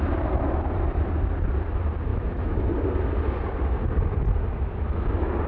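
Boeing 737-800 jet engines during the takeoff roll, heard from beside the runway as a steady, low rumbling noise.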